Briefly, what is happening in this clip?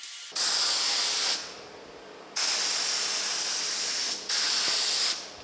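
Compressed-air paint spray gun spraying base coat in three bursts of hiss, each starting sharply as the trigger is pulled.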